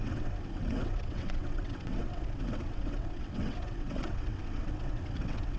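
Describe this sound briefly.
Off-road dirt bike being raced over a rough desert trail, heard from a helmet camera: engine and wind noise that swells and falls as the throttle and terrain change, with a few sharp knocks from bumps.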